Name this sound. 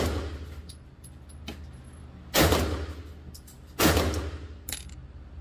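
pistol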